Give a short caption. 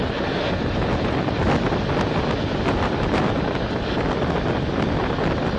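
TLK Dolnoślązak passenger train rolling and braking into a station.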